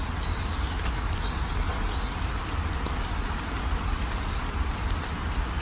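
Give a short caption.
Steady rain-like hiss with birds chirping at intervals.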